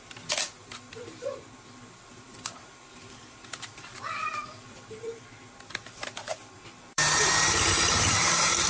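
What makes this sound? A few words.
hand mixer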